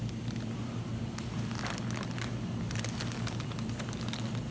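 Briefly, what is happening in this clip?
Plastic food packages crinkling and rustling as they are handled in a wire shopping cart, with scattered sharp crackles over a steady low hum.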